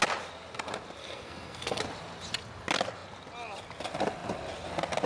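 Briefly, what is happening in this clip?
Skateboard wheels rolling on a concrete sidewalk, broken by a string of sharp clacks as the board is popped and lands.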